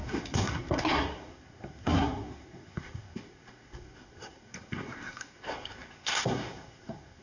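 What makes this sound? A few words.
cordless drill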